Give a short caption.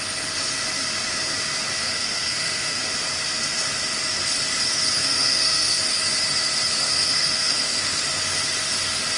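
Pressure cooker under pressure, venting steam through its weighted pressure valve.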